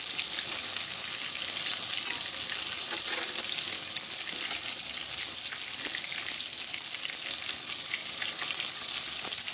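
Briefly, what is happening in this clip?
Panko-breaded pieces deep-frying in a wok of hot oil: a loud, steady, dense sizzle of fine crackling.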